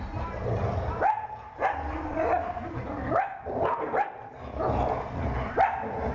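Dogs playing tug-of-war with a rope toy, barking and yipping in short sharp calls, about one or two a second.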